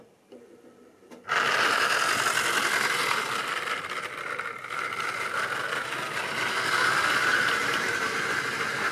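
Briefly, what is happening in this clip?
Model railway goods train running past close by, its electric motor and wheels on the track making a steady mechanical whirr and rattle.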